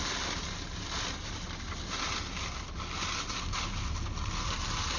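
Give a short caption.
Thin plastic bag crinkling and rustling as a hand rummages through it, a continuous crackle with scattered louder crunches.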